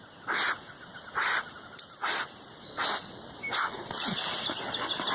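Dog digging at a tegu lizard's burrow with its head in the hole: a run of short, noisy bursts, roughly one a second.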